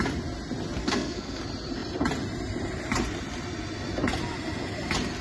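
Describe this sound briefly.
SPM-80 sauce sachet packaging machine running.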